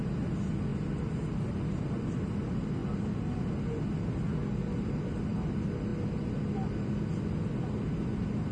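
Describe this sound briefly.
Steady cabin noise inside a Boeing 737-800 on final approach: the deep, unchanging rumble of its CFM56 engines and airflow past the fuselage, heard from a window seat over the wing.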